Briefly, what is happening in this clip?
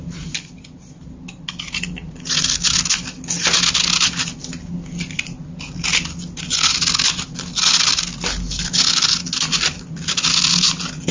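Dry compressed baking soda crunching and crumbling in the hands.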